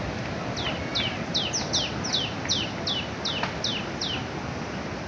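A bird calling: a quick run of about a dozen high notes, each falling in pitch, around three a second, then one more a second later, over a steady rushing background.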